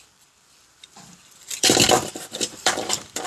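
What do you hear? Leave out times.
Screwdriver working the screws and sheet-metal case of a small enclosed switching power supply.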